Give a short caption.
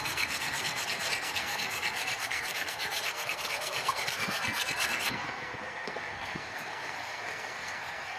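A metal file rasping across the edge of a hewing hatchet's steel head clamped in a vise, sharpening the bevel.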